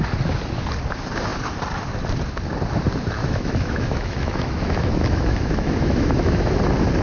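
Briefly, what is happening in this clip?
Wind buffeting the microphone of a camera carried down a ski run, mixed with the hiss and scrape of skis on snow.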